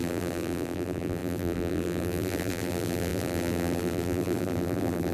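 Steady low rumble of wind buffeting the microphone, mixed with the wash of ocean surf on the beach.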